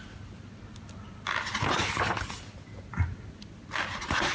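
Glossy catalogue pages turned by hand: two papery rustles, one about one and a half seconds in and one near the end, with a faint tap between them.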